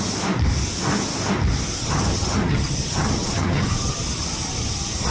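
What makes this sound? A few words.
basketball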